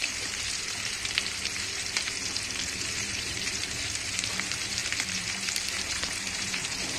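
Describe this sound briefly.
Small cornflour-coated whole fish frying in hot oil in a frying pan: a steady, dense sizzle with many fine crackles.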